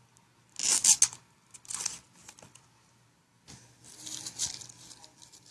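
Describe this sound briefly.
A plastic label being torn and peeled off a juice bottle by hand, crinkling in bursts with scattered clicks from handling the bottle.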